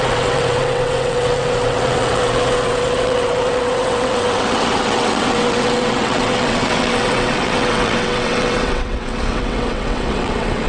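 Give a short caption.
Heavy tractor's diesel engine running steadily under load while pulling a heavy disc harrow through the field, with a steady whine.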